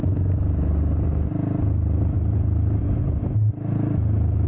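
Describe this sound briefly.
Bajaj Dominar 400 single-cylinder motorcycle engine running under way, loud and steady, its note stepping up and down several times as the rider works the throttle and gears, with a low rumble of wind over the microphone.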